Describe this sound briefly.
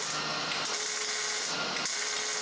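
MIG welder laying short beads to weld a 1-inch bar across a truck chassis frame.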